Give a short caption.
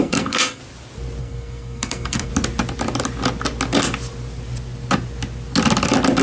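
Small neodymium magnetic balls (Neocube) clicking and clattering against one another as fingers press and slide them into a flat sheet; irregular runs of sharp clicks with short pauses between.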